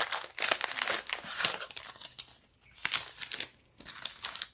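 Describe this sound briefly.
Foil wrapper of a Pokémon TCG booster pack being torn open and crinkled by hand.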